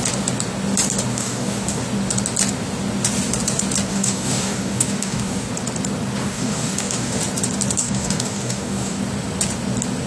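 Computer keyboard being typed on, irregular runs of key clicks with short pauses, over a low steady hum.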